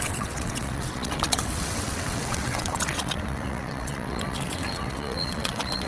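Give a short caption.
Mute swan dabbling at the water surface as it feeds, its bill making many quick irregular clicks and patters over a steady low rumble.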